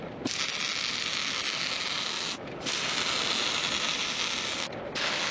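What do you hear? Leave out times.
Electric arc welder crackling steadily as steel ripper shanks are welded to a heavy steel frame.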